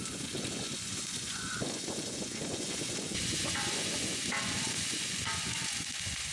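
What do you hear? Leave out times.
Butter and sliced onions sizzling on a large hot iron griddle, stirred and scraped with a perforated metal ladle.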